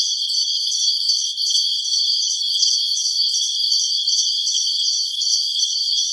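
Crickets chirping at night: a steady high-pitched trill with a pulsing chirp repeating about two or three times a second.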